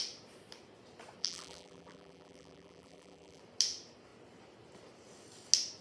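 African grey parrot making sharp clicking sounds: four loud clicks, irregularly spaced a second or two apart, with a few fainter clicks between them.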